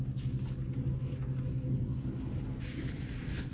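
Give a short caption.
Crackling rustles of a plastic bag being handled as tangled fishing line and litter are stuffed into it, over a steady low drone.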